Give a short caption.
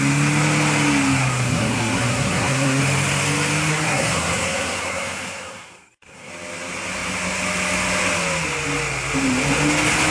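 Lada Niva engines revving under load as the cars claw up deep mud ruts, pitch rising and falling with the throttle.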